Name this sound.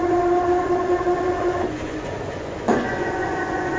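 machine tool motor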